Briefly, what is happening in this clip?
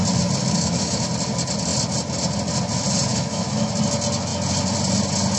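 Wheat thresher running steadily as sheaves are fed in, a continuous engine-and-machine drone.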